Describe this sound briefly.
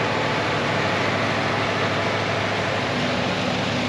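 Heavy truck diesel engine running at a steady speed, unchanged throughout.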